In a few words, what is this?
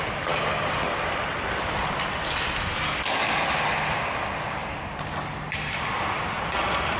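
ice skates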